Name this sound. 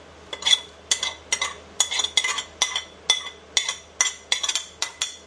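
spoon and plate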